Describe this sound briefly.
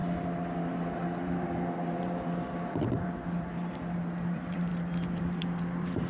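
A steady engine hum runs throughout.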